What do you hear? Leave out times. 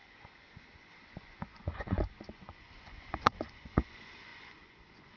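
Whitewater rushing and sloshing around a river rapids ride raft, with several sharp knocks and splashes scattered through.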